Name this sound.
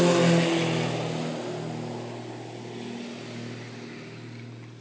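airplane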